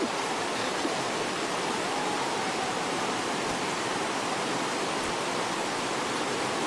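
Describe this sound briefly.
A fast-flowing river rushing over rocks, a loud, steady wash of water noise.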